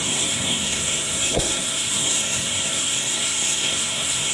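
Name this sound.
rain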